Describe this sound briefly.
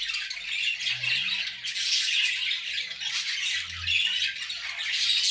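Budgerigars warbling and calling without a break: a dense, rapid, high-pitched chatter with squawks mixed in.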